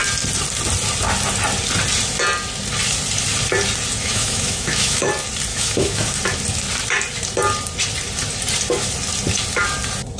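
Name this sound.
frying pan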